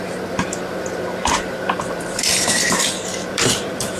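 Sliding-blade paper trimmer cutting a strip off a cardstock panel: a few light plastic clicks, then a brief scrape of the blade through the card about two and a half seconds in, and a sharper click near the end.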